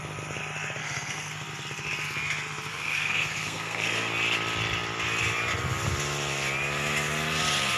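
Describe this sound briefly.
Brush cutters running while cutting scrub.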